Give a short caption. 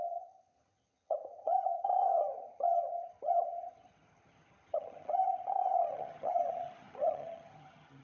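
Spotted dove (derkuku) cooing.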